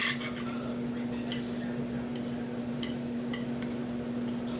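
Eating with a metal fork: a short scrape right at the start, then scattered light clicks of the fork and mouth, over a constant steady hum.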